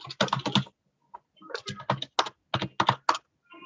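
Typing on a computer keyboard: irregular runs of quick keystrokes with a short pause about a second in.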